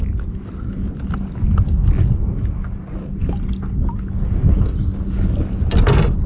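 Wind buffeting the microphone as a steady low rumble, over small wet rustles and splashes as clumps of lake weed are pulled from a fishing net and lure and dropped over the side of a kayak. The loudest rustle comes about six seconds in.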